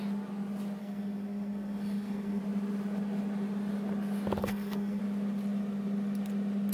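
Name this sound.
welder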